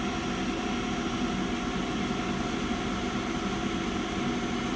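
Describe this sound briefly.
Adicomp WIND 5-500 rotary screw air compressor on a 500 l receiver tank running with a steady hum and several constant tones.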